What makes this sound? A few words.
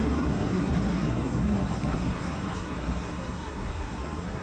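tram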